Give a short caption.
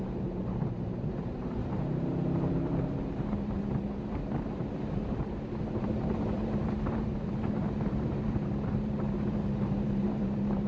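Chevrolet Corvette C6 Grand Sport's LS3 V8 running at a steady cruise, heard from inside the car's trunk.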